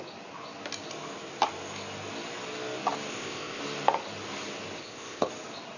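Light clicks and taps as a small plastic charger and its cord are handled and wound up by hand, about six sharp ones spread over the few seconds, over a faint steady background hum.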